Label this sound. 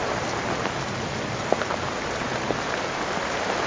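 sound effect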